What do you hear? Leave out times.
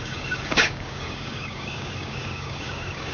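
A spinning reel being cranked to retrieve a lure, giving a faint gear whirr.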